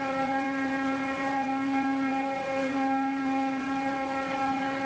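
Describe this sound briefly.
Loud, steady sugar mill machinery: conveyors and elevators carrying shredded sugar cane, with a constant motor hum and its overtones under a hiss.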